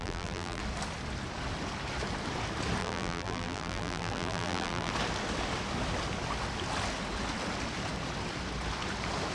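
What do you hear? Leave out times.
Steady hiss of wind and water: a broad, even rush with no distinct events and no engine tone.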